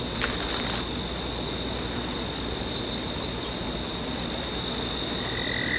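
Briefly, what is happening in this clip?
Background chorus of trilling animals, with long steady high-pitched trills held on one note.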